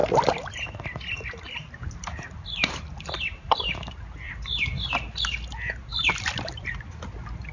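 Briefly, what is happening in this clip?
Water sloshing and splashing in a plastic tub as an Alaskan malamute pushes its head under for a ball, over a steady trickle of a hose running into the tub.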